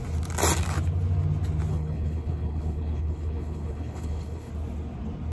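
Cloth rod sleeve rustling in a short swish about half a second in as the rod is handled, over a steady low background rumble.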